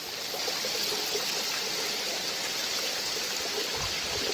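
Steady rushing of a small stream, even and unbroken, with a brief low bump about three and a half seconds in.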